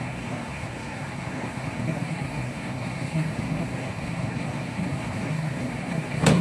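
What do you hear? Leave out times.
Beer keg washing machine running.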